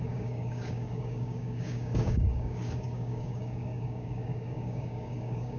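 Steady low hum of room tone, with one muffled thump and rustle about two seconds in.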